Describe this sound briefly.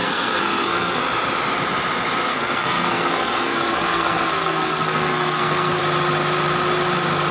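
Hitachi wheeled excavator's diesel engine running steadily while it digs, its speed stepping up and down as the boom and bucket work.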